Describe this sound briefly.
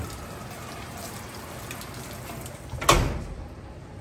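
Steady rain falling, with a few sharp knocks and thumps.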